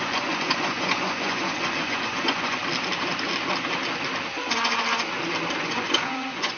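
MakerFarm Prusa i3v 3D printer running a print: its stepper motors whir and click as the print head and the extended heat bed move back and forth. There is a rattling vibration as the bed travels, which the owner puts down to screws that need tightening.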